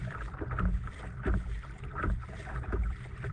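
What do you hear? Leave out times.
Small waves slapping irregularly against a kayak hull on choppy water, over a steady low rumble of wind on the microphone.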